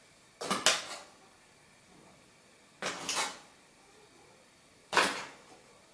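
A spoon scooping wheat flour out of a flour bag into a measuring cup: three short rustling, scraping scoops about two seconds apart.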